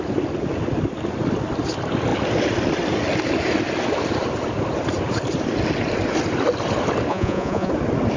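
Steady wind noise on the microphone, with surf washing onto the beach underneath.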